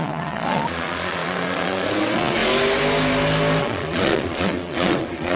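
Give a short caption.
Monster truck engines revving hard, pitch rising and falling, over a noisy rush of tyres in the dirt.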